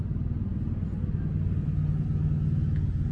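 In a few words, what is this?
vehicle engine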